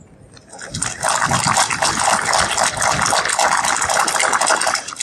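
Crowd applauding. It swells up over about a second, holds steady, and cuts off suddenly near the end.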